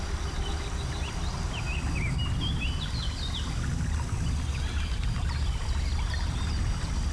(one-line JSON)
{"title": "Crnomelj, Slovenija - At the spring of Lahinja river", "date": "2012-06-28 08:00:00", "description": "river spring, birds and wood sawing", "latitude": "45.51", "longitude": "15.20", "altitude": "146", "timezone": "Europe/Ljubljana"}